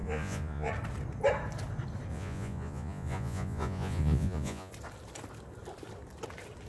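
Blue Bay Shepherd panting close by, over a low rumble that drops away about four and a half seconds in.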